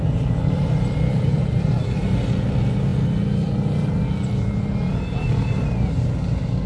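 Tracked Type 87 self-propelled anti-aircraft guns driving past, their engines and tracks making a loud, steady low rumble.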